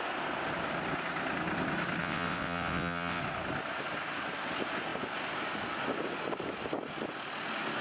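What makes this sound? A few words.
tractor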